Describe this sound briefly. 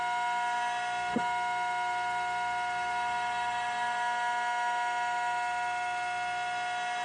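Steady electrical hum made of several fixed tones.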